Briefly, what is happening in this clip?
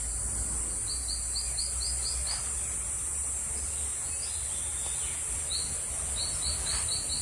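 Tropical forest insects with a steady high-pitched drone, and runs of quick repeated chirps starting and stopping throughout, over a low steady rumble.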